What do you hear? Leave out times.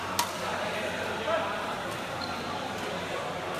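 Badminton rackets striking a shuttlecock during rallies.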